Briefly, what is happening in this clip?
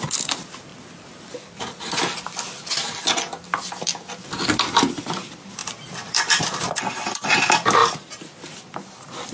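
Workshop sounds of a motorcycle wheel being stripped: metal tools clicking and clanking, with a socket ratchet working on the hub.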